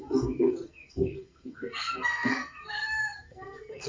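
A few light clicks of thin wire being twisted onto a bolt terminal. About two seconds in comes a faint, drawn-out bird call lasting about a second and a half.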